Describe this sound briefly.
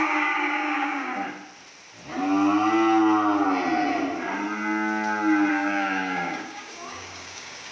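Cattle mooing.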